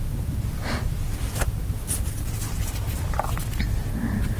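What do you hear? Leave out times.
Scattered light clicks and rustles of small objects being handled, over a steady low hum.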